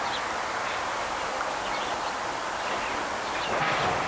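Steady outdoor background noise with faint, scattered bird chirps, and a single brief thump near the end.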